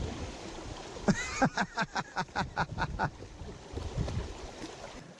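Shallow river current rushing steadily over gravel around a wading angler's legs. About one and a half seconds in, a quick run of evenly spaced short pulses, about five a second, lasts some two seconds.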